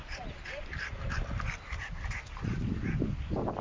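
A dog making a string of short vocal sounds, denser and louder from about halfway through.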